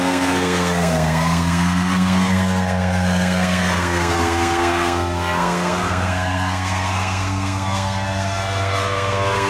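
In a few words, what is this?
paramotor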